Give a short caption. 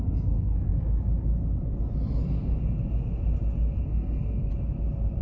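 Intercity coach running at steady speed, heard from inside the passenger cabin: a constant low rumble of engine and road noise, with a few brief clicks and rattles from the cabin.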